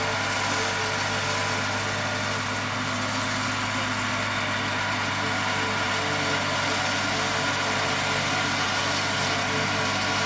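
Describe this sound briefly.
International Harvester tractor's engine running steadily under load, driving a forage harvester that chops standing corn into silage. It makes an unbroken mechanical drone with several held tones.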